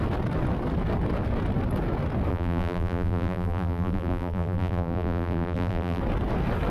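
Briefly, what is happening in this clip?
Motorcycle cruising at a steady highway speed, heard from the rider's seat: a constant rush of wind and road noise mixed with the engine's drone.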